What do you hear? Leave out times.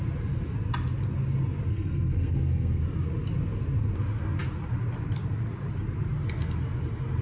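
Kitchen utensils and a sauce bottle giving occasional short clicks and taps while a bowl of bibimbap is put together.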